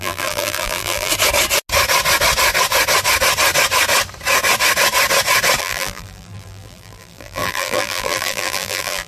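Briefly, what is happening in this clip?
Fruit being grated by hand on a grater.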